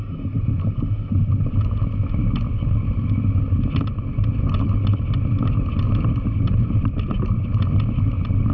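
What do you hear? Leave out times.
Yamaha TW200 trail bike's single-cylinder engine running steadily while riding over loose rock, with frequent clicks and rattles from the rough ground.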